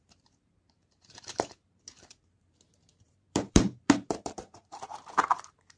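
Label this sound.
plastic wrapper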